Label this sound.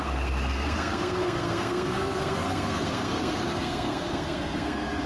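truck engine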